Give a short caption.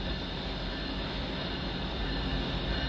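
Leslie RS5T five-chime locomotive horn sounding the grade-crossing signal.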